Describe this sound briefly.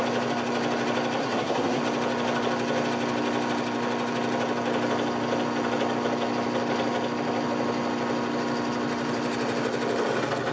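Drill press motor running with a steady hum while the bit cuts into a welded-up metal plate.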